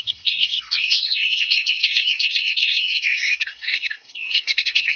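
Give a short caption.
Songbirds singing and chirping in a dense, continuous chorus of quick high twitters and trills.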